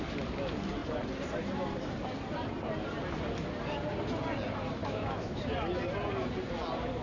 Strutton Ground Market has stalls selling a variety of goods and international foods. I recorded this walking the length of the market.
13 June 2017, ~12:00